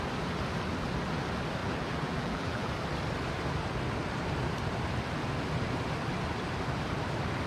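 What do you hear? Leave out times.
Mountain stream's current rushing steadily and loudly, an even roar of white water.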